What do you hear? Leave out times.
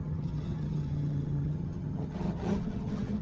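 Engine of a stripped, roll-caged track car revving hard, its pitch climbing and falling again and again as the throttle opens and closes through the corners, heard from inside the cabin.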